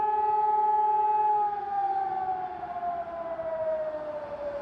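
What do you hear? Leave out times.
Civil defence siren sounding a loud steady tone.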